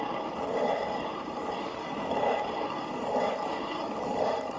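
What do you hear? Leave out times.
Hand-turned stone quern (chakki) grinding roasted wheat and flax seeds.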